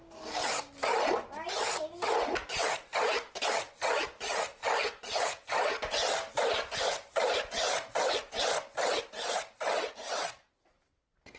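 Small block plane shaving the edge of a quarter-inch drawer-bottom panel in quick back-and-forth strokes, roughly two or three a second, thinning the edge so it will fit its dado. The strokes stop about ten and a half seconds in, leaving only faint handling sounds.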